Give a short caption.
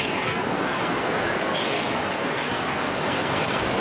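Sea waves surging and breaking, with three louder swells and a few faint high chirps.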